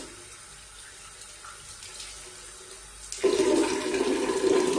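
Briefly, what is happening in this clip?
Bathroom tap running into the sink to rinse off between shaving passes.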